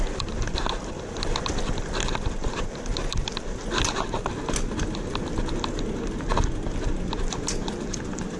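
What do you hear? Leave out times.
Bicycle rolling over cracked, uneven concrete: irregular clicks and rattles from the bike over a steady low rumble of tyres and wind.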